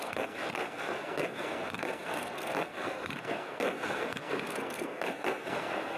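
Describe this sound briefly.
Aerial fireworks going off in a dense, unbroken barrage of bangs and crackling stars, loud throughout.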